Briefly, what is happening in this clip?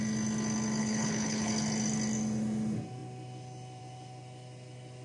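Small CNC milling machine running a 10 mm end mill through quarter-inch steel bar, the spindle motor humming steadily. The cut gets much louder.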